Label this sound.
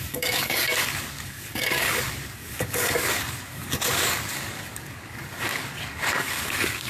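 raking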